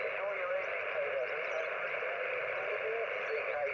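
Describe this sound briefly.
Voice of a distant amateur station on the 7 MHz (40 m) band, received on single sideband and heard through a Yaesu portable transceiver's speaker: thin, narrow-band speech over band noise.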